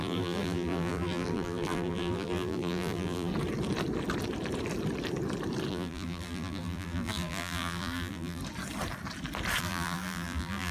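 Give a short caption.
Spaghetti and liquid simmering and bubbling in an aluminium mess tin, with a metal fork clinking and scraping against the tin as it stirs the pasta.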